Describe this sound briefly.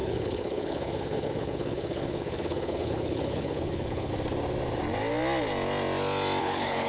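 Two-seater Ducati MotoGP race bike's V4 engine idling.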